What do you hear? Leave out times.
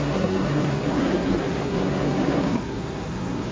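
Small boat's motor running steadily under way, with wind and water noise.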